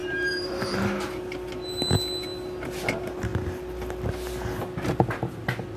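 Scattered clicks and knocks of hand work on a car's centre console around the automatic gear shifter, over a steady hum.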